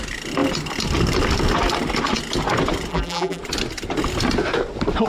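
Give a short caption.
Mountain bike clattering down a rock garden: tyres knocking on stone, with chain and suspension rattling in uneven bursts.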